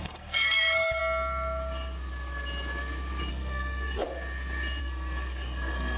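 A click and a bell-like 'ding' chime that rings out and fades over about a second, from a subscribe-button notification effect. It is followed by a forklift's engine running with a steady low drone as it lifts another forklift.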